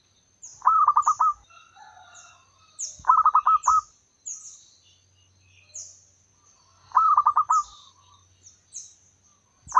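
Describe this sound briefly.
Zebra dove cooing.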